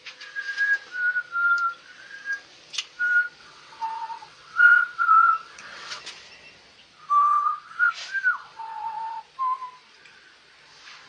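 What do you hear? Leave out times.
A person whistling a tune, clear single notes in short phrases with pauses between them.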